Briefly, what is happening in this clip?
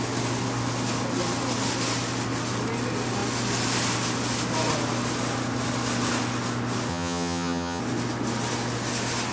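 Electric motor of a Yamato soba-making machine running with a steady low hum, just switched on at the control panel.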